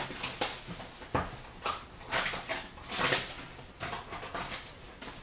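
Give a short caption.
Trading-card packs being torn open and the cards handled.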